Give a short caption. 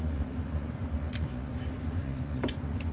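Sharp clicks at irregular intervals over a steady low electrical hum: a switch on a CB linear amplifier is being worked while testing a freshly rebuilt switch that is not working yet.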